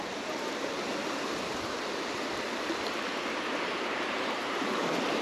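Gentle surf washing up onto a sandy beach at the water's edge, a steady rushing wash that swells a little near the end.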